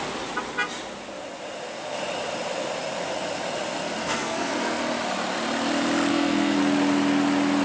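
Diesel coach bus engine running under load as the bus climbs close, growing louder and steadier from about five and a half seconds in, over general traffic noise; a brief horn beep about half a second in.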